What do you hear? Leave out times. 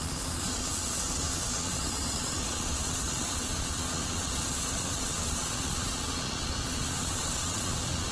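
Hot air rework station blowing a steady hiss of hot air over flux-covered RAM chips to reflow their solder; the tone of the hiss shifts a few times.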